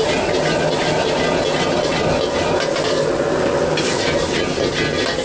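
Wok stir-fry over a high-flame gas burner: a steady burner roar and sizzling food, with a metal ladle repeatedly scraping and knocking against the wok.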